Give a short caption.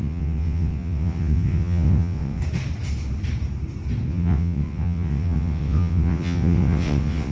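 Moving passenger train carriage heard from inside: a steady running rumble of wheels on rails, with scattered sharp clacks as the wheels pass over rail joints.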